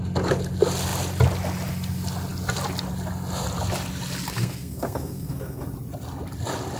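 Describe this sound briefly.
Water sloshing and trickling along the wooden hull of a small sailboat under sail in light wind, with scattered small splashes, over a steady low hum.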